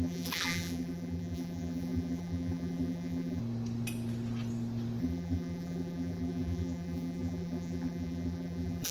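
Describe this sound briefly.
Hand tools being handled at the engine bay: a few soft rustles.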